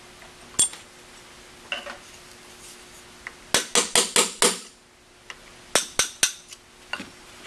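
Hammer tapping a pin punch to drive the trigger pin out of an AK-pattern rifle's steel receiver: five quick, sharp metallic taps a little under four seconds in, then three more about two seconds later.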